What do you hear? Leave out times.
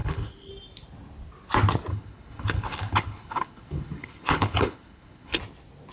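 Paper or plastic packaging being handled by hand: scattered small clicks and rustles.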